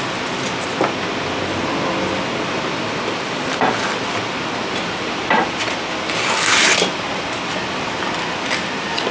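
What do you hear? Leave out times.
Handling noises from fitting a sandpaper sheet to an orbital sander's base pad, with the motor off.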